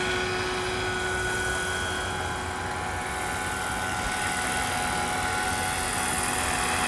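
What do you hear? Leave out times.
Large radio-controlled scale model of an NH90 helicopter flying: a steady whine of its drive and rotors with several held tones.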